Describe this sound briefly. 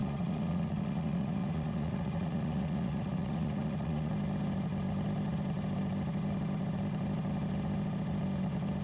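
1976 Mercury inline-six two-stroke outboard, cowling off, idling steadily.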